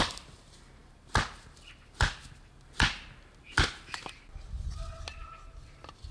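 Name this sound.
chopping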